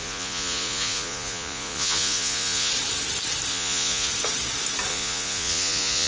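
Spruce grouse breasts sizzling steadily in a little oil in a nonstick frying pan on low heat. Light clicks and scrapes of a plastic spatula turning them, with one sharper knock about one and a half seconds in.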